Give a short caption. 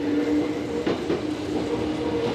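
Red Meitetsu electric train running past, its wheels clattering on the rails.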